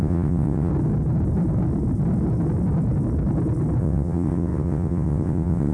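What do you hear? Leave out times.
Steady, deep cabin noise of a Boeing 747 climbing after takeoff: its four turbofan engines and the rushing air, heard from inside the passenger cabin.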